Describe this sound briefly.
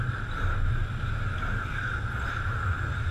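Radio-controlled touring cars lapping the track, their motors making a steady high whine that swells a little as a car passes nearer.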